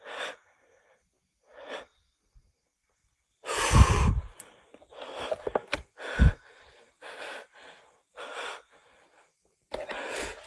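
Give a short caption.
A person breathing heavily close to the microphone.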